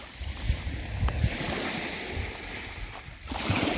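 Wind buffeting the microphone in uneven gusts over the wash of shallow sea water at the shoreline, with a brief louder rush of noise near the end.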